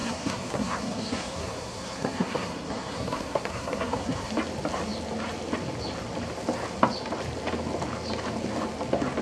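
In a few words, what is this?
frying food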